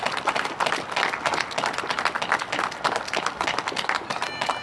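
Crowd applauding, many hands clapping. Near the end a few steady pitched tones come in under the clapping.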